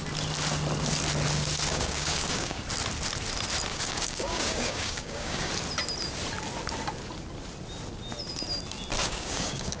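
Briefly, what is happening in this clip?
Footsteps and rustling through dry grass, with clothing rubbing close to a chest-mounted camera.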